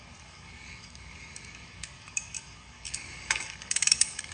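Socket ratchet wrench being fitted and worked on a bolt: scattered light metal clicks, with a quick run of clicks about three and a half seconds in.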